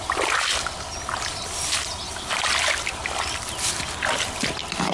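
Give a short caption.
Hands splashing and sloshing in shallow pond water, reaching into the bed to pick out freshwater mussels. The splashes are short and irregular.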